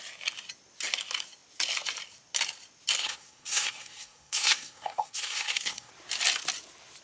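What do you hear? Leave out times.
A metal hoe scraping and chopping through a pile of sand and gravel, mixing it for concrete.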